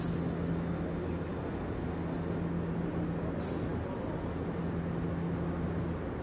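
Hiroden 3700-series three-section articulated tram moving slowly over the track points, a steady low hum with running noise. Two short hisses come at the start and again near the middle.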